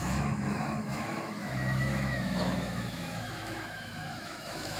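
Diesel engine of a Kalmar reach stacker running hard under load while its boom lifts a heavy machine, getting louder about two seconds in.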